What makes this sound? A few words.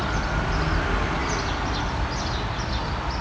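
bird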